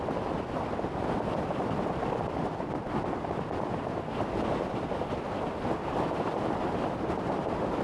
Vebron, France - Gargo mount
Climbing the Gargo mount. This is the most powerful wind I ever knew, with 130 km/h wind and 180 km/h bursts. Here is the summit. The wind is so powerful that my jacket is riven !